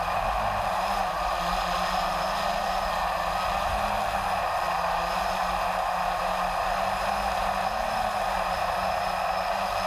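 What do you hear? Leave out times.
Blade 350 QX3 quadcopter's four electric motors and propellers whirring steadily, heard from the camera riding on it, the pitch wavering slightly as the motors adjust.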